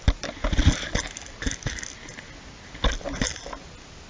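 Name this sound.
underwater camera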